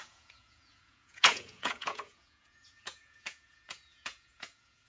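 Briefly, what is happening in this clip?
Hand-tool work on bamboo.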